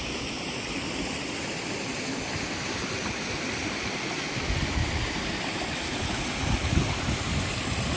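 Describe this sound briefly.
Steady rush of an alpine waterfall's falling water.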